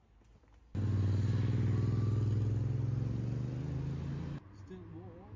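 A loud, steady low engine hum from a motor vehicle, starting abruptly about half a second in and cutting off sharply near the end.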